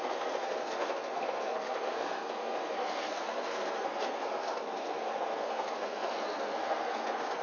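Steady road noise of a moving RV, heard from inside the cab while it drives along at road speed.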